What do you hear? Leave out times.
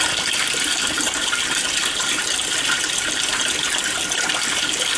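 Laboratory tap running through a water aspirator, a steady rush of water as it draws water out of the bowl through tubing.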